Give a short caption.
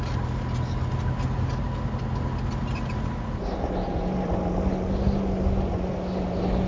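Old van's engine running steadily, heard from inside the cabin.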